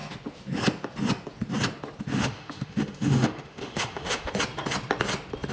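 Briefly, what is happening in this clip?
Wood being abraded by hand.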